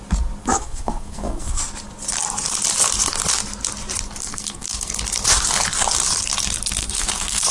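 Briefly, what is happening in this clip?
A 2015 Panini Gridiron Kings trading-card pack being torn open.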